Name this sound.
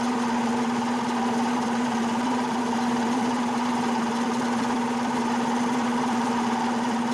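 metal lathe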